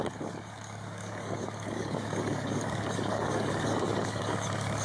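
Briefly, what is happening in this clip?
Bell 47 helicopter's piston engine and main rotor running at ground idle with a steady low hum.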